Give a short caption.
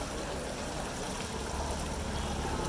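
Floodwater swishing and churning steadily around the wheels of a rickshaw wading down a flooded street, over a constant low rumble of street noise.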